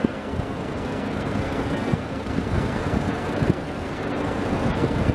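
Steady mechanical rumble and hum of dockside crane machinery, with a few short knocks scattered through it.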